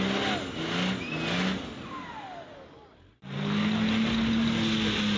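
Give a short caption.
Off-road 4x4's engine revved hard and held at high revs while the truck claws up a deep mud trench.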